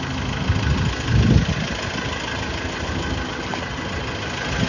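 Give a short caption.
Pickup truck engine idling steadily.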